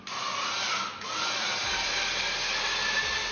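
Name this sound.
electric winch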